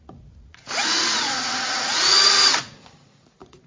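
Small electric drill with a 2 mm bit spinning up about a second in and drilling into the rim of a PVC sleeve for about two seconds. Its whine dips in pitch in the middle and rises again before it stops.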